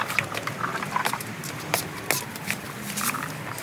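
Tomato plants being picked by hand: irregular clicks and snaps of stems breaking, leaves rustling and fruit knocking into a plastic tub, with a few brief squeaky blips. The sound cuts off suddenly just before the end.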